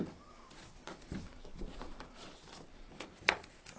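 Hands handling and pulling a braided rope loop, with scattered rustles and soft knocks and one sharper click about three and a half seconds in.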